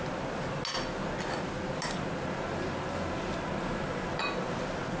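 A steel spoon clinks three times against a glass mixing bowl while stirring a thick semolina and curd mixture. The last clink rings briefly. A steady low hiss runs underneath.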